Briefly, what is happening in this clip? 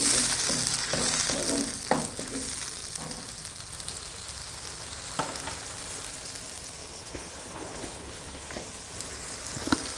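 Blended chili paste sizzling as it sautés in hot oil in a wok, with a slotted spatula stirring and now and then scraping and clicking against the pan.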